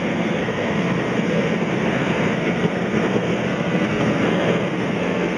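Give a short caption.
Steady rush of airflow and engine noise on the flight deck of a Boeing 767 on final approach, holding an even level with no distinct events.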